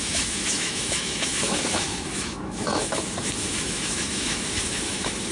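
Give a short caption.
Noodles sizzling and frying in a hot wok while a metal ladle and spatula stir and toss them, scraping and clanking against the pan in frequent sharp clicks over a steady hiss.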